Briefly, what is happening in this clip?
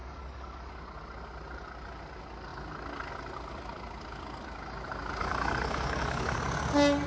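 Class 37 diesel locomotive approaching and passing under power, its English Electric V12 diesel engine growing louder as it throttles up, with a high whistle that climbs in pitch.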